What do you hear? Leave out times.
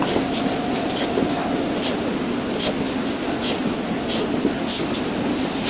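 Black Faber-Castell felt-tip marker drawing on paper, some lines ruled along a plastic ruler: many brief, scratchy strokes, irregularly spaced.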